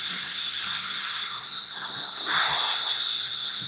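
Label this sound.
hiss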